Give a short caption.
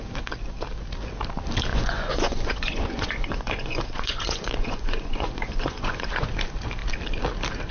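Close-miked eating: a woman biting and chewing food, with frequent short, irregular clicks from mouth and food all through.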